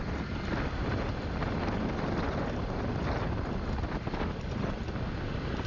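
Steady wind rush on the microphone of a motorcycle moving at road speed, with the engine running low underneath.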